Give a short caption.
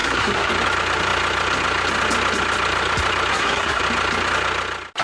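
A mini tractor's small motor running steadily with a high whine.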